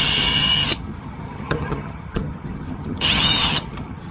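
Cordless drill-driver running in two short bursts, about a second and then about half a second, its whine rising as it spins up, backing out the screws of a mount on a kayak deck. A few light clicks between the bursts.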